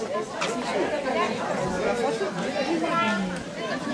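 Chatter of several women's voices talking over one another.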